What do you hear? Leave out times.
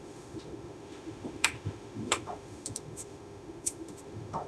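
Scattered light clicks and taps from a signer's hands and fingers meeting as he signs.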